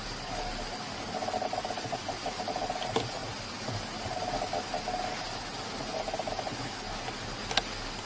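Cat purring faintly in three breath-long stretches with short gaps between them. Two small clicks, about three seconds in and near the end.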